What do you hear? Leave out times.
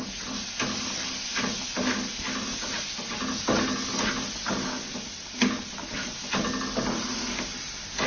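Wooden spatula stirring and scraping a dry, crumbly mixture of roasted semolina, sugar and coconut around a steel kadhai, with irregular scrapes and knocks against the pan. It starts as a few light clicks while cream is spooned in.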